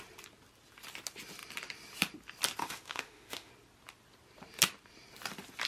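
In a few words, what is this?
plastic packaging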